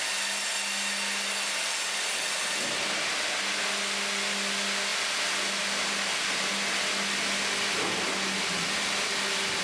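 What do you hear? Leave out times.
Fimaksan Fi.120 tandem band saw line running, with a steady machine hum as a log is fed through the saw heads on the conveyor.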